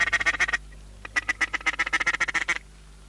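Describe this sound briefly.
Duck call being blown to lure ducks: loud single quacks.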